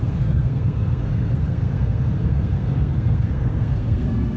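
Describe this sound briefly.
Steady low rumble of a van running, heard from inside its cabin.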